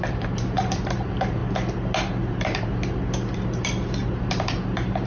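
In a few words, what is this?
mixing bowl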